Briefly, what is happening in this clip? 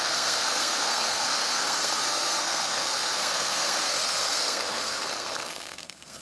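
A 500-gram firework fountain spraying silver sparks makes a loud, steady, high hiss.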